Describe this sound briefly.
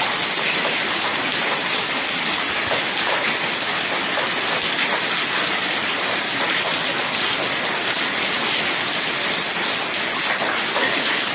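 Steady rain falling, a dense, even patter of drops with no thunder.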